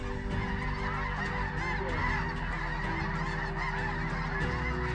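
A large flock of snow geese calling: many high calls overlap into a dense, unbroken chorus.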